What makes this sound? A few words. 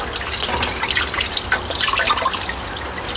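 dripping water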